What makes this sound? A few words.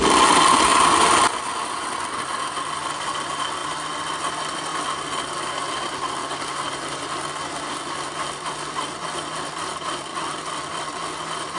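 blender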